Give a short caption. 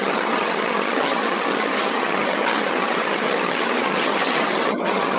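Steady background hiss with a few faint, scattered clicks.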